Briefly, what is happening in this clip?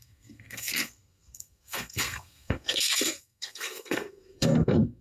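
PTFE thread-seal (Teflon) tape being pulled off the roll and wrapped around a copper water pipe stub, in short irregular bursts of rustling and tearing noise.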